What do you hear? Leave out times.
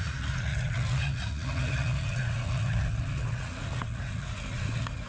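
Boat's outboard motor running steadily at low speed, a constant low drone.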